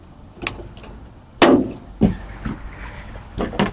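One sharp, loud knock with a short ringing tail, with fainter clicks and taps before it and a couple more near the end.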